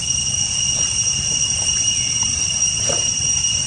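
Insects, cicadas or crickets, keeping up a steady high-pitched drone on one unchanging tone, over a low rumble.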